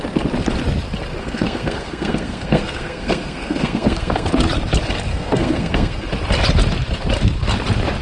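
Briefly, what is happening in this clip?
Mountain bike ridden fast over rough dirt: wind buffets the microphone, and the tyres and frame give frequent knocks and rattles.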